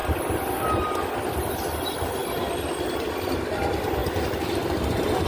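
Steady, even rumble of heavy road traffic on a highway.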